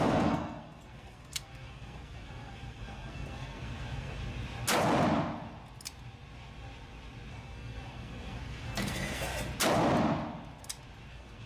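Ruger GP100 Match Champion revolver firing 10mm Auto rounds: three single shots about five seconds apart, each with a long echo off the concrete walls of an indoor range.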